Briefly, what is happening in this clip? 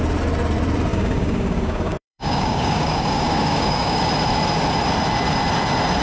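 Steady, loud jet engine noise of carrier-deck fighters running, with a high, steady turbine whine.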